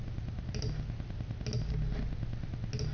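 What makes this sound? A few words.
computer mouse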